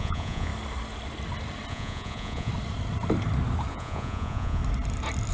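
Steady low wind rumble on the microphone out on open water, with a couple of faint brief taps.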